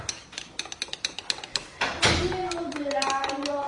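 A metal spoon clinking quickly and repeatedly against a ceramic mug as tea is stirred. About two seconds in there is a thump, then a woman's voice singing a few held notes.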